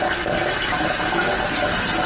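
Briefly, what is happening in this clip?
Bathroom faucet running into the sink, a steady stream of water.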